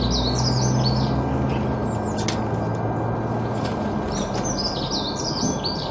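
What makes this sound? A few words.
songbird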